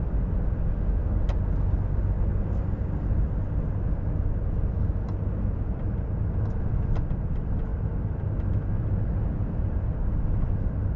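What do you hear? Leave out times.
Volvo FH 460 truck's straight-six diesel running at steady speed with tyre and road noise, a continuous low rumble with a few faint ticks scattered through.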